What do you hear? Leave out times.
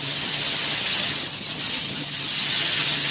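Heavy rain pelting the windscreen and roof of a moving car, heard from inside the cabin, with the hiss of tyres on the flooded road.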